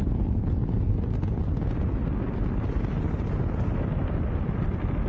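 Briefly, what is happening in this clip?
Saturn rocket's first-stage engines firing at liftoff: a loud, steady, deep rumble of rocket exhaust.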